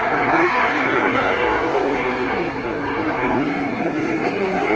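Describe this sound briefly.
Several kart-cross buggies with high-revving motorcycle engines racing together.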